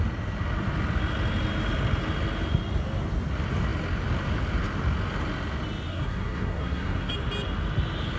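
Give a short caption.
Busy road traffic: engines running and tyre noise in a steady wash, with short vehicle horn toots now and then.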